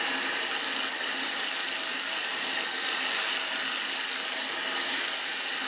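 Bench disc sander running with a small wooden block pressed against its spinning abrasive disc. The wood being sanded makes a steady, loud grinding noise over the motor's faint hum.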